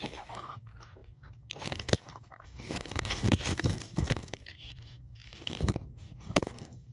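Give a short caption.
Fabric and plush rubbing and scraping against a phone's microphone as it is handled, in irregular bursts with two sharp knocks.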